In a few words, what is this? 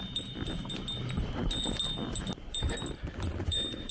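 bell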